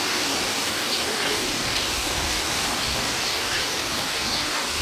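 Open-field ambience: a steady hiss with a few faint, short bird chirps.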